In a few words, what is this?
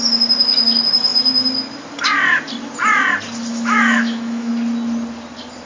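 crow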